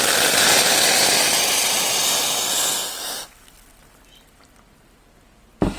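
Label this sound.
water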